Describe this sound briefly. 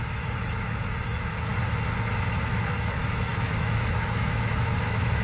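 John Deere 9870 STS combine harvesting soybeans, its diesel engine and threshing machinery running with a steady low hum.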